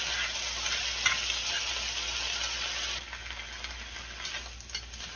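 Chinese greens and enoki mushrooms sizzling in a frying pan as they are stir-fried with chopsticks. The sizzle drops to a quieter hiss about three seconds in, and a few light clicks follow shortly after.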